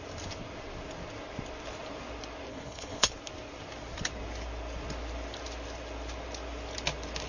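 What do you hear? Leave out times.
Scattered, irregular sharp clicks and snaps of a Wiko View 2's middle frame clips being pried loose with a thin tool around the phone's edge, over a faint steady hum.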